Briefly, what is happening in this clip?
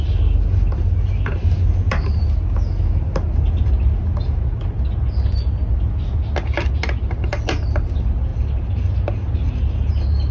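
Irregular small clicks and ticks of a Phillips screwdriver backing out the screws on the top of a water purifier unit while its parts are handled, over a steady low hum.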